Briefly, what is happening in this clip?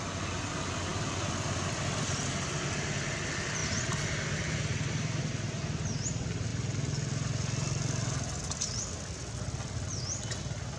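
Road traffic: a motor vehicle's engine running as it passes.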